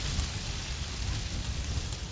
Tempelhof, Berlin, Deutschland - wind in oak tree
Berlin Tempelhof airfield, small oak tree in strong wind, dry leaves rattling
(SD702, DPA4060)